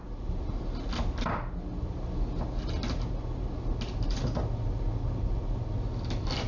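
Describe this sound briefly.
Kitchen knife slicing carrots on a wooden cutting board.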